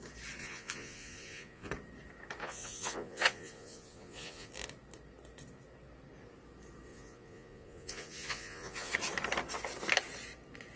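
Glossy magazine pages being turned and handled: paper rustling in short bursts near the start, around two and a half seconds in, and in a longer stretch near the end.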